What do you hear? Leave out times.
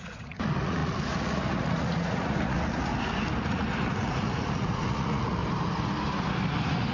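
Road traffic: motor vehicles passing by, swelling and fading a few times.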